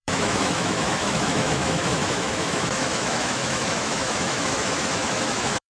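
Steady rush of spraying water and wash equipment inside an automatic car wash tunnel, cutting in abruptly just after the start and cutting off abruptly near the end.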